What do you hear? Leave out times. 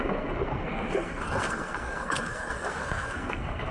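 Sea water lapping and splashing among rocks close to the microphone.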